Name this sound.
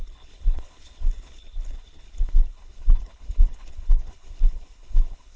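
footsteps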